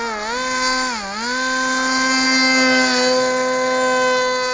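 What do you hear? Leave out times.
Model airboat's propeller motor whining, its pitch dipping and rising again and again as the throttle is worked.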